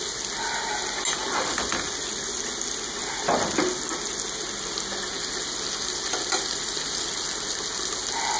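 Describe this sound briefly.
Breaded squid rings deep-frying in a pan of hot oil, a steady sizzle, with a few sharp clinks and scrapes of a utensil stirring them in the pan.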